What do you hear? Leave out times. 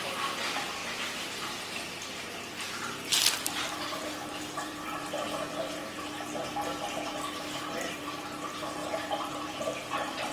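Siemens iSensoric WM12N2K7GR front-loading washing machine mid-cycle: water trickling and dripping in the drum.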